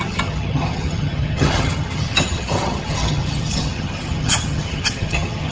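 Eating sounds from gnawing and chewing meat off a stewed pork back-bone held in the hands, with a few sharp clicks, the loudest about two and a half seconds in, over a low steady room hum.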